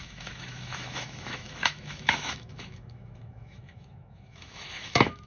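Plastic packaging crinkling and rustling as plastic-wrapped vacuum attachments are handled and unwrapped, with a few sharp noises, the loudest near the end.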